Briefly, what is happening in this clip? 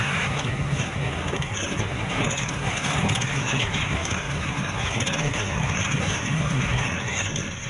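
Steady engine drone and road noise of a moving vehicle, heard from inside its cab.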